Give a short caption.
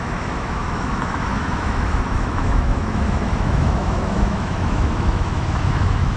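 Day & Night variable-speed heat pump outdoor units running in cool mode: the condenser fan's steady rush of air over the low hum of the inverter compressor.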